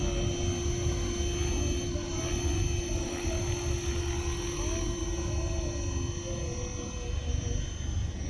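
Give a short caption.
Align T-Rex 450 SE V2 electric RC helicopter hovering low, with a steady high-pitched whine from its motor and rotors over a low rumble.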